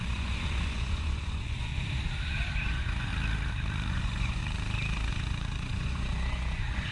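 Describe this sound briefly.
Racing kart's engine running at speed, heard from on board the kart, its revs rising and falling through the corners.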